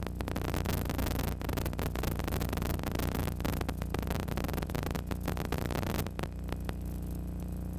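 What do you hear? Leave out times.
Steady static hiss, thick with fine crackling, over a low electrical hum, with no game sound or commentary.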